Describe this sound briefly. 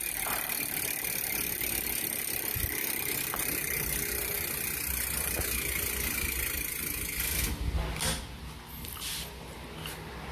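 Garuda Robin folding bike's drivetrain running as the rear wheel is spun.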